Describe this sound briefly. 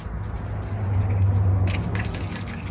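Tarot cards being handled on a table: scattered sharp clicks and taps, bunched in two groups.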